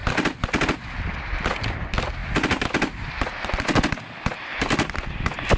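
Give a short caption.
Belt-fed machine gun firing repeated bursts.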